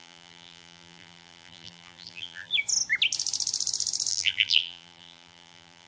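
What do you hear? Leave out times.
Common nightingale singing three phrases. Each opens with a few separate short notes and breaks into a fast, loud trill.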